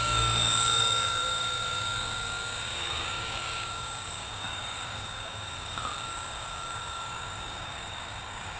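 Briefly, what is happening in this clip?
Blade mCP X micro RC helicopter hovering: a steady high-pitched whine from its electric motors and spinning rotors.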